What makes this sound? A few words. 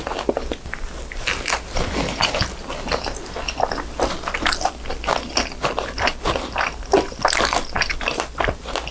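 chewing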